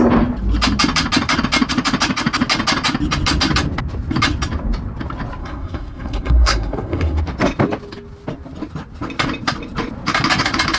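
Rapid mechanical clicking, about seven clicks a second, for about three seconds and again near the end, with a few separate knocks in between.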